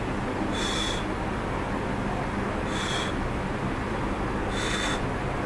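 A man breathing close to the microphone: three short, hissing exhales about two seconds apart, over a faint steady hum.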